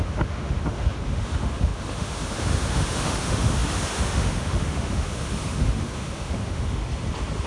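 Strong wind buffeting the microphone with a heavy low rumble, over rough surf. A louder wash of hiss swells and fades between about two and five seconds in.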